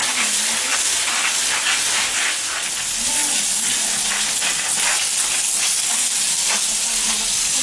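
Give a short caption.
Water from a garden hose's pistol spray nozzle hissing and spattering as it is sprayed onto a tiled floor and a rug, washing them down.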